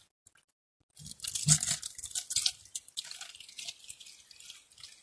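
Liquid poured from a plastic bottle into a plastic tray over rusty steel files: a faint splashing trickle with many small ticks, starting about a second in.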